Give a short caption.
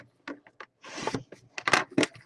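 Cellophane shrink wrap on a sealed trading card box crinkling and tearing as it is pulled off, with scratchy scrapes of the box being handled.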